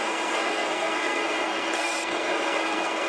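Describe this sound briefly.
Metal lathe running and cutting a taper on an old tractor bolt held between centers: a loud, steady many-toned whine of the lathe with the scrape of the tool in the cut.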